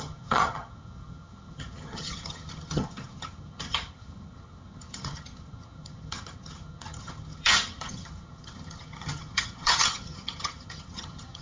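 Hands handling and opening a hockey card box. There are scattered sharp clicks and knocks of cardboard and plastic packaging being set down and pulled apart, with paper rustling between them.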